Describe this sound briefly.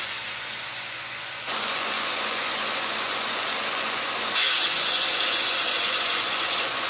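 Petrol garden shredder driven by a Honda GX390 single-cylinder four-stroke engine running at speed, with three loud crunching bursts as its rotor chews up green branches. Later the engine speed falls with a dropping whine and it settles to a steadier, quieter run.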